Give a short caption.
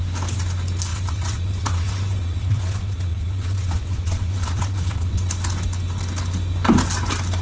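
Scattered clicks and knocks of things being handled.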